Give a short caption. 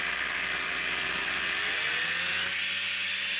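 Motor and propeller of a radio-controlled model aircraft, heard through the aircraft's onboard camera, running continuously over a steady hiss. Its pitch drops and climbs again several times as the throttle changes.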